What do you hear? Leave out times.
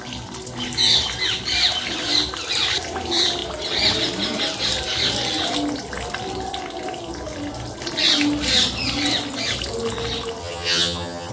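Small birds chirping in repeated bursts of short, quick, high calls.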